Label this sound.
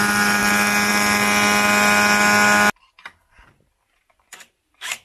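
spindle moulder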